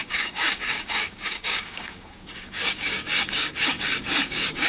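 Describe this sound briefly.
Hand bow saw cutting through an oak branch, quick even back-and-forth strokes of the blade biting into the wood.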